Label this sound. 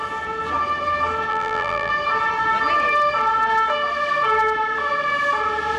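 siren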